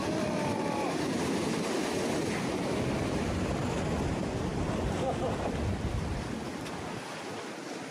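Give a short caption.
Ocean surf breaking and washing over a rock ledge, with wind gusting on the microphone.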